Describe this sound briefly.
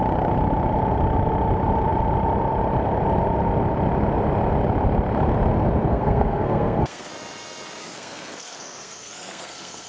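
Go-kart engine running at speed, heard from the driver's seat, with a strong steady note that creeps slightly upward.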